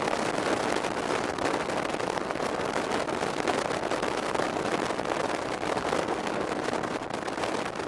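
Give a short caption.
Snowmobile running at speed along a groomed snow trail, its engine and track making a steady drone mixed with wind noise on the microphone.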